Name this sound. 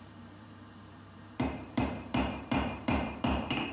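hammer and anvil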